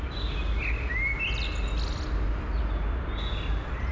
Inside a private garden at 6 a clock in the morning. The sounds of morning bords and the sounds from the street traffic of the nearby A40 highway.
In einem Privatgarten um 6 Uhr morgens. Der Klang der morgendlichen Vogelstimmen und der Klang des Verkehrs der naheliegenden Autobahn A40.
Projekt - Stadtklang//: Hörorte - topographic field recordings and social ambiences